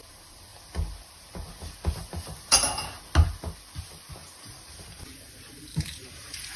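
Plastic spoon scraping and tapping against a nonstick pan while sautéed onion and pepper are stirred, with a couple of sharper knocks around the middle. Near the end milk is poured into the pan in a soft, steady stream.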